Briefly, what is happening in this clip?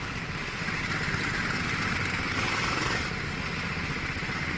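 Racing kart engine running steadily while the kart is under way, heard from the driver's helmet-mounted camera.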